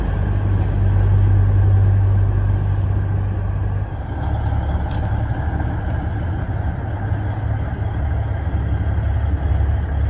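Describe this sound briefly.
Narrow-gauge diesel shunting locomotive running with a steady low engine drone.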